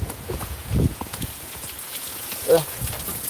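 Footsteps of a person running, with rain and wind noise on a phone's microphone and a couple of short vocal sounds from the runner.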